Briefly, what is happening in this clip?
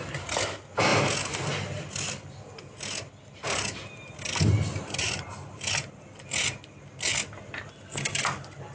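Irregular knocks, clicks and clatter of kitchen handling: utensils and objects being set down and moved, with the phone being handled.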